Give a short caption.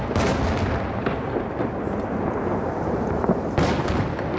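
Aerial firework shells bursting with loud booms, about five in all.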